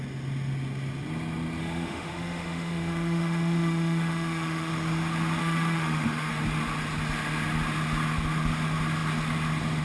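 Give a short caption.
Jet ski engine idling low.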